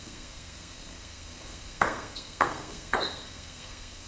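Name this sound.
table-tennis ball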